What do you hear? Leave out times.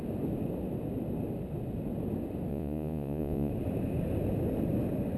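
Wind noise from airflow buffeting the camera microphone of a paraglider in flight: a steady, loud low rumble.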